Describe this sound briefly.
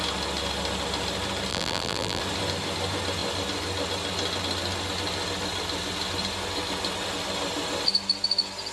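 Cordless drill boring through a steel trailer rail, the motor running steadily under load as the bit cuts the metal.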